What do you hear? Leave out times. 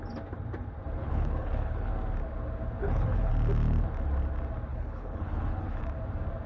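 Can-Am Defender HD10 side-by-side's V-twin engine running as it crawls over rough trail, heard from inside the cab. The engine note swells up several times as the throttle is applied.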